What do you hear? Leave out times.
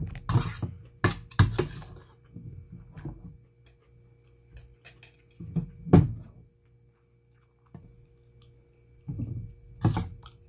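Mouth-closed chewing of rice with faint wet clicks.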